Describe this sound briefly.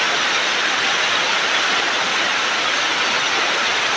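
Waterfall: a steady, even rush of falling water, hissy and bright, with no change in level.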